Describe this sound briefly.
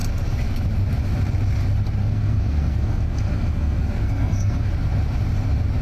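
Coach bus engine and road noise heard from inside the cabin: a steady, loud low rumble as the bus drives through traffic.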